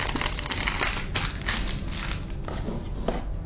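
Blind-bag toy packaging crinkling and rustling in the hands, a dense run of irregular crackles as it is handled and searched.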